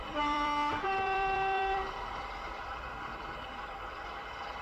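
Two-tone horn of a Bachmann class 117 DMU model, from its Howes sound decoder: a short lower note, then a longer higher note lasting about a second.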